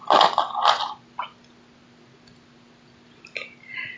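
Short clicks and rustles as a metal charm's clasp and chain are unclipped from a cardboard box journal, in the first second or so, then near silence with two faint clicks near the end.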